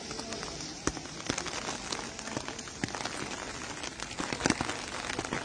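Heavy rain falling on standing floodwater: a steady hiss of rain, with many sharp, irregular clicks of single drops striking close by.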